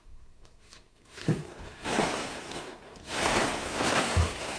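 Bubble wrap and plastic packing rustling and crinkling as it is pulled off and pushed aside, starting about one and a half seconds in and loudest in two long stretches, with a couple of dull knocks.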